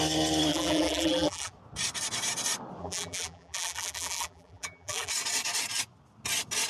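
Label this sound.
engine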